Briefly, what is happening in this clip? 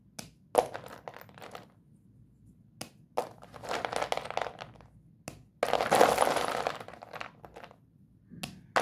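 White dustless school chalk (Doms) being crushed and broken between the fingers: crunching and grinding in uneven bursts.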